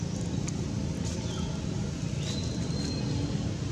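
Steady low outdoor background rumble, with a few faint high chirps above it, one of them held briefly about two and a half seconds in.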